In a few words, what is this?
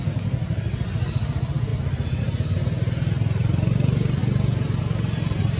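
motor traffic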